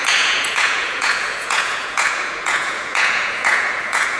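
Table tennis ball struck at a steady rhythm, about two sharp pings a second, each with a short ringing tail, slowly growing fainter.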